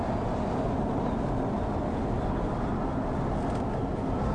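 Steady road noise inside a moving car's cabin: an even rumble of tyres and engine.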